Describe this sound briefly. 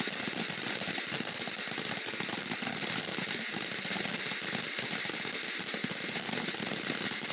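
A ground fountain firework spraying sparks: a steady hiss laced with rapid, dense crackling that keeps on evenly throughout.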